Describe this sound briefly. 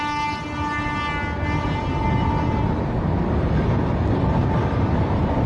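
Goods train of open hopper wagons rolling past, a steady rumble and clatter of wheels on rail.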